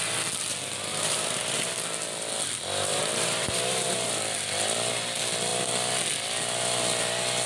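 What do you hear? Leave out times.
iPower EH40 backpack brush cutter's 40cc four-stroke engine running hard as its nylon string head cuts through grass and weeds, the pitch rising and falling with the throttle.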